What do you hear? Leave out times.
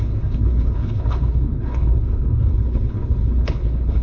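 A steady low hum, with scattered light knocks and clicks of kitchen work: a knife and hands on a wooden cutting board while herbs are chopped.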